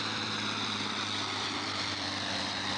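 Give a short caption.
Farm stock pulling tractor's engine at full throttle dragging a weight-transfer sled, its pitch slowly sinking as the engine lugs down under the building load.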